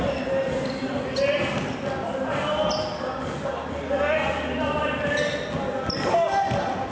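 Indoor football match in a large sports hall: the ball is kicked and bounces on the hard hall floor, the impacts echoing, with players and spectators shouting and calling throughout. A few short high squeaks are also heard.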